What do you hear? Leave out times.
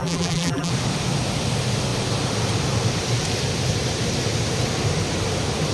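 Steady rushing of a fast-flowing river running over rocks and a small cascade, an even roar with a low rumble underneath.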